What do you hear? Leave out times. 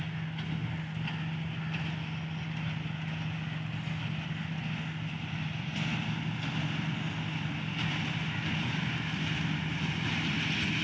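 Diesel locomotive approaching.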